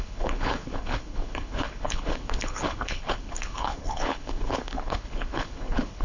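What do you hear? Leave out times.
Close-up crunchy biting and chewing of hard food, a dense run of crisp cracks and crunches.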